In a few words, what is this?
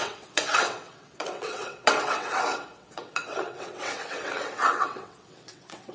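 spoon stirring pot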